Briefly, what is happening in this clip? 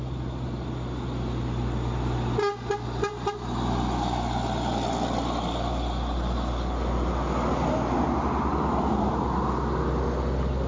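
Heavy diesel trucks labouring uphill, engines running hard under load.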